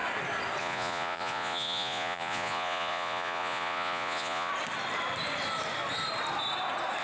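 Big-hall ambience of many volleyball courts in play: a steady babble of many voices with frequent sharp smacks and bounces of volleyballs from around the hall, and a few short high squeaks.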